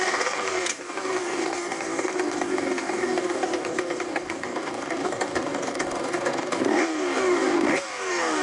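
Yamaha YZ125 two-stroke dirt bike engine running at a fast, popping idle. It is revved sharply twice near the end, and each time it falls back to idle.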